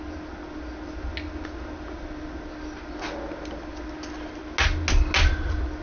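Sharp clicks of a coin and plastic coin flips being handled: one light click about two and a half seconds in, then three louder clicks close together about four and a half seconds in, over a faint steady hum.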